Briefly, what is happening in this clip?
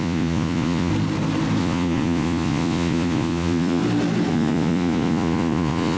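Small single-cylinder clone engines of dirt-oval racing karts running at speed, a steady engine drone whose pitch rises and falls slightly as the karts go round the track.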